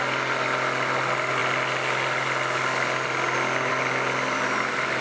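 Hanomag Robust 901 tractor's diesel engine running at steady, unchanging revs under load while pulling a tractor-pull brake sled.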